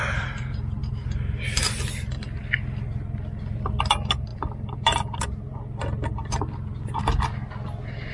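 Vehicle driving on a rough road: a steady low rumble with irregular clinks and rattles of loose gear throughout.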